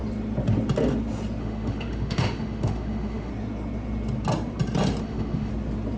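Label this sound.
utensils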